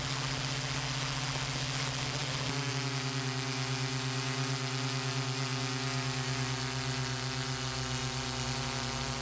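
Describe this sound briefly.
Hexacopter drone's electric motors and propellers humming steadily, heard from on board.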